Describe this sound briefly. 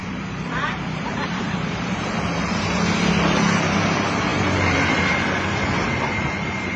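Motor traffic.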